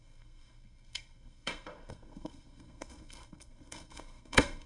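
Packing tape being slit on a cardboard box and the box top pulled open: scattered light scrapes and rustles of cardboard, then one loud sharp snap about four and a half seconds in.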